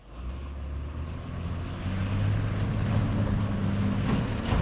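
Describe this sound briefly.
Heavy multi-axle truck's diesel engine working under load as the truck is driven around a hairpin bend.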